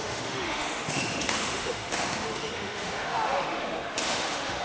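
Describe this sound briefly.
Badminton play: sharp racket-on-shuttlecock hits and the patter and squeak of shoes on the court floor, over steady chatter and hits from neighbouring courts, echoing in a large hall.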